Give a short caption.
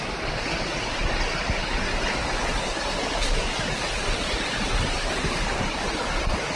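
Small waterfall: a steady rushing hiss of water falling down a narrow cascade, with irregular low thumps on the microphone.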